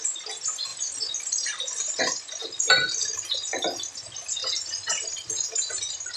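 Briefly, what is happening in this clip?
Hot oil sizzling and crackling in a wok as food fries, with clicks and scrapes of a cooking utensil against the pan and plate.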